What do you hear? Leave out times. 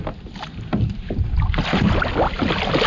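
A hooked bass splashing at the water's surface as it is netted beside a fishing kayak, with irregular splashes and knocks against the boat.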